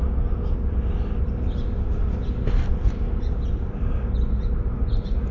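Steady outdoor background: a low rumble with a faint steady hum running under it, and a few faint short high chirps.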